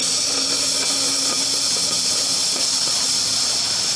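Steady hiss of steam venting from the PM Research BLR-2 model boiler's pressure relief valve, which has lifted at about 35 psi: the boiler is at full pressure.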